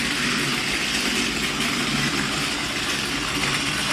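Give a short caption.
Plarail TS-03 Henry toy train's battery motor running steadily as it goes round plastic track: a steady hum with a hiss.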